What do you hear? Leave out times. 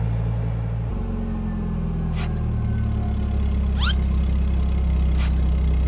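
Steady low engine drone like a heavy machine idling, shifting in pitch a few times.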